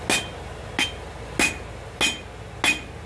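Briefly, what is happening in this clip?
Blacksmith's hammer striking hot coil-spring steel on an anvil while forging a knife blade.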